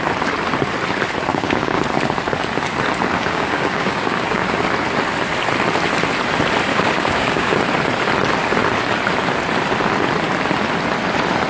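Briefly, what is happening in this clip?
Heavy rain pouring steadily onto waterlogged ground and sheets of surface water.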